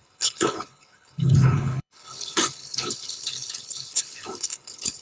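A spoon scraping and knocking against a pan about half a dozen times while a thick capsicum and onion masala is stirred, with a faint sizzle from the frying. There is a short low rumble about one and a half seconds in.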